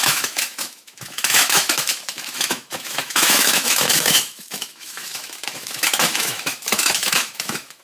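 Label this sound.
plastic wrap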